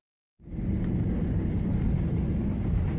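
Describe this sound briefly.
Airliner cabin noise heard from inside the cabin: a steady low rumble of engines and airflow.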